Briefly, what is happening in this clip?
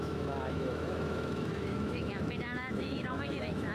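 Scooter engine running at a steady cruise under wind and road noise while riding.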